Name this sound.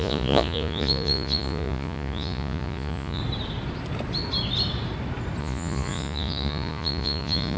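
birds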